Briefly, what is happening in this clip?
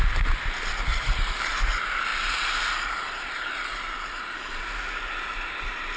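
Skis scraping and chattering over choppy snow, with wind buffeting a helmet-mounted camera's microphone.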